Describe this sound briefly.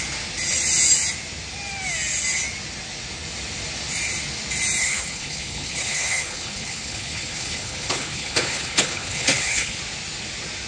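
A cat eating wet cat food chunks from a foam tray up close: wet chewing and smacking.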